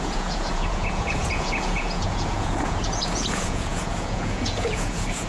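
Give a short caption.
Small birds chirping faintly outdoors.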